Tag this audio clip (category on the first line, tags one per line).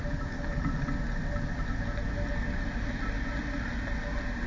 Soundscapes > Nature
data-to-sound
field-recording
weather-data